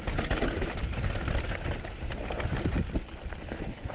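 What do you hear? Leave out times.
Mountain bike rolling fast down a rough dirt trail: tyres crunching over dirt and loose rock, with rattling knocks from the bike.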